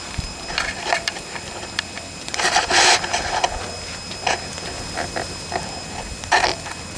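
Wood campfire crackling: scattered sharp pops and snaps from the burning logs, with a louder half-second rustle about three seconds in and a strong pop near the end.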